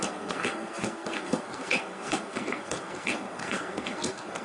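Playing cards being dealt one at a time from a deck onto a pile: faint, irregular flicks and slaps of card on card, two or three a second.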